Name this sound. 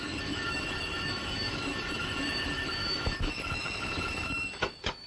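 telephone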